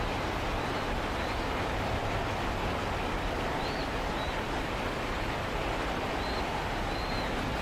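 Steady outdoor background hiss with a few faint, short high chirps scattered through it.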